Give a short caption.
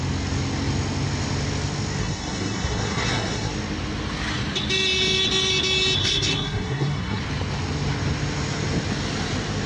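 Road traffic heard from a moving vehicle.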